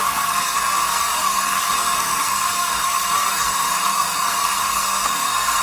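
Steady, even background hiss with a faint low hum.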